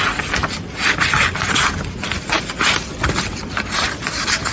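Scissors cutting pattern pieces out of a sheet of paper: an irregular run of snips, with the paper rustling and scraping as it is turned.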